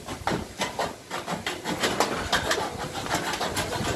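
Irregular clicks and light metallic knocks of sheet-metal roofing being worked with a hand tool.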